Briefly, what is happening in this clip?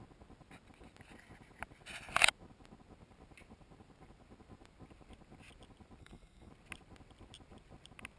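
Handling noise and light footsteps from a handheld camera being walked out through patio doors onto a terrace.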